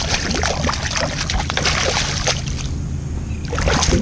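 Hooked speckled trout thrashing and splashing at the water's surface beside a kayak as it is pulled in: a run of irregular splashes, then another burst of splashing near the end.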